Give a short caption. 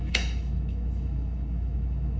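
Steady low hum with a few soft clicks and rustles of tarot cards being handled.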